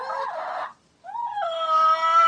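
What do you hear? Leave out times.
A rooster crowing several times over most of the stretch, in drawn-out calls with pauses between them.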